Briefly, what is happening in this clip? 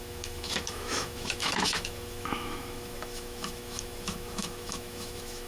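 Scattered small metal clicks and taps as a screwdriver works screws out of a Holley 4000 carburetor's choke housing.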